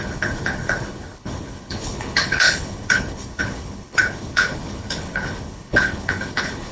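Light metallic ticks in quick, uneven runs: a long hex key clicking in the heads of loosened motorcycle brake-disc bolts as it is spun by hand to unscrew them.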